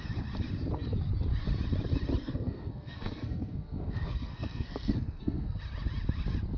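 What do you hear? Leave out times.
Conventional lever-drag jigging reel being cranked.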